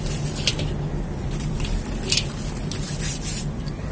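Wet dirt-and-cement lumps crumbled by hand into a metal basin of water: soft squishing, with a few short splashes and patters of falling bits, the sharpest at the start and about two and a half seconds in.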